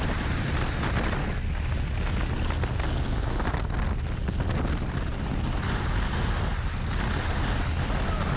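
Loud, steady wind buffeting the microphone of a camera mounted on a moving motorcycle, with a low rumble of the bike and road underneath.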